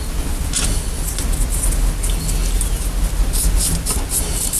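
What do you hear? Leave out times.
Small stick scraping and dabbing marble resin across the broken stone face of a fossil nodule: many short scrapes and ticks.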